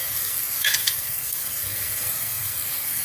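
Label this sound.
frying onion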